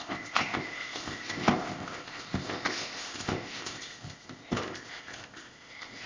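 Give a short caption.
Cardboard shoebox being opened and handled by hand: irregular light rustles, scrapes and taps of cardboard and paper.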